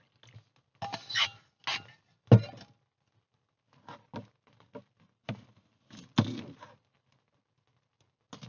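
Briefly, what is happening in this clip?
Scattered knocks, clicks and clatter of things being handled.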